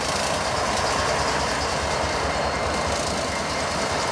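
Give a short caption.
Norfolk Southern diesel locomotives rolling past on the rails: a loud, steady mix of wheel-on-rail noise and engine sound.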